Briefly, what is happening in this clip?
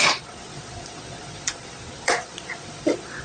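Plastic parts of a toy train being handled and taken apart: scattered light clicks and knocks.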